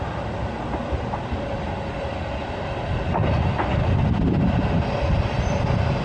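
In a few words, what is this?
diesel railcar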